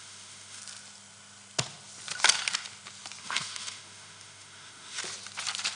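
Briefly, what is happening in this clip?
Sheets of paper being handled and rustled in several short bursts, over a steady low hum.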